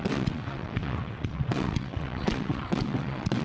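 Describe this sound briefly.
Professional fireworks display.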